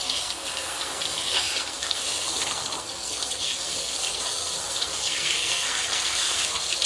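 Water spraying steadily from a hose sprayer nozzle onto a small dog's wet coat, rinsing out the conditioner.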